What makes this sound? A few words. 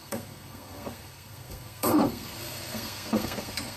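Allen key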